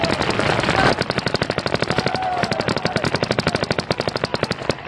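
Paintball markers firing rapidly in long, even strings of pops, many shots a second, with denser overlapping fire in about the first second.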